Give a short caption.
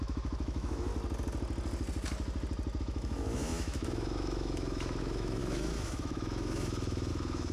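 Dirt bike engine starting.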